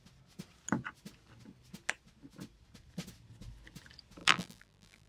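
Hobby-knife blade cutting through the stitched seam of a leather wallet, with the leather being handled and pulled apart: an irregular string of short scratches and clicks, the loudest about four and a half seconds in.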